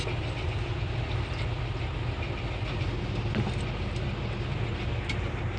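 Steady low background hum, with a light click of metal tongs against a glass dish about three and a half seconds in.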